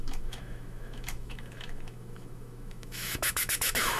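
Computer keyboard keys pressed now and then, with a quick run of key clicks near the end, over a low steady hum.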